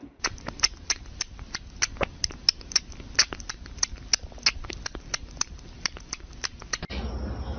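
Rapid, irregular sharp clicks close to the microphone, several a second. Near the end a steady low hum sets in, and a cat gives one short meow falling in pitch.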